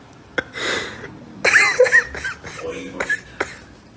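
A person making short breathy vocal sounds, with a few sharp clicks in between.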